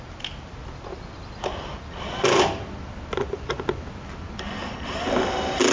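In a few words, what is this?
pull starter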